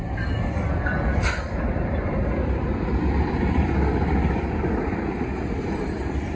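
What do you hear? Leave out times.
Freight train cars rolling past close by: a steady, dense rumble and rattle of steel wheels on the rails.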